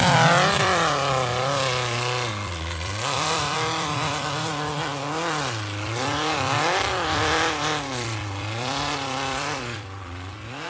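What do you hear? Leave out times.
Off-road race buggy's engine revving.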